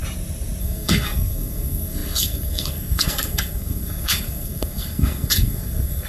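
Fingers tapping and touching plastic snack packets: a scattering of light, separate clicks, the loudest near the end.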